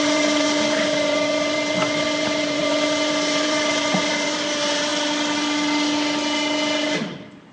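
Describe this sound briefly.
Hydraulic diamond chainsaw cutting into a concrete block: a loud, dense grinding with a steady whine.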